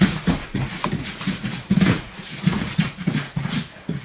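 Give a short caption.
Two grapplers struggling on the mat, heard as rapid, forceful breaths and short vocal cries.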